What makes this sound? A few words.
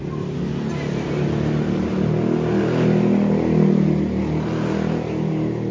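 vehicle engine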